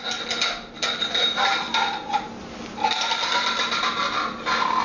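Motorcycle fork spring being fed down inside the metal fork tube, its coils scraping and rattling against the tube with a metallic ringing, in two spells with a short pause between.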